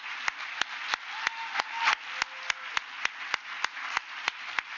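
Audience applauding, with sharp individual claps standing out at a steady pace of about three a second.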